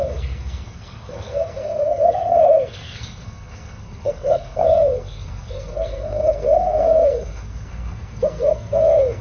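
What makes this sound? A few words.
dove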